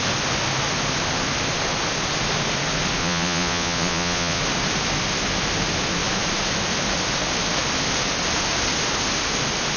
Walking behind a waterfall
Walking behind the Sgwd Yr Eira Waterfall in Wales, UK. Recorded with a Zoom H5 with an MSH-6 stereo mic on a calm winter afternoon.